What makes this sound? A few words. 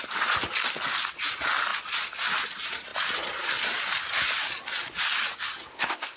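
straw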